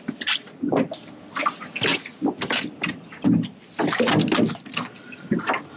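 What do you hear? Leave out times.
A freshly caught kingfish (king mackerel) flopping on a fiberglass boat deck.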